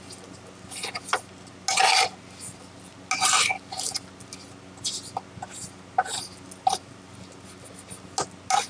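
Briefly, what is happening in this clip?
Metal spatula scraping and tapping on a flat work board in short, irregular strokes, mixing flour into shin urushi lacquer to make a kintsugi repair paste.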